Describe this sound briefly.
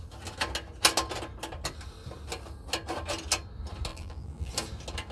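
Irregular clicks and knocks of hand tools on metal, bunched in short spells, over a low steady hum: the sound of exhaust clamps and pipe being bolted up.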